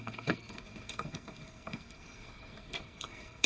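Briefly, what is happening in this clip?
Irregular light clicks and ticks of a Phillips screwdriver turning a screw out of the plastic interior door-handle recess of a Honda Civic door panel.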